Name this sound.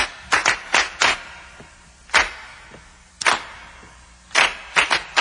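hand claps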